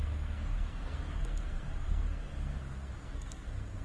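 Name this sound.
computer mouse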